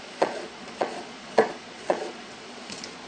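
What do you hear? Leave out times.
Kitchen knife cutting vegetables on a cutting board.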